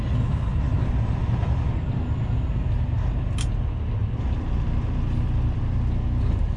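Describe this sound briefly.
Semi truck's diesel engine running with road noise, heard inside the cab while driving, as a steady low rumble.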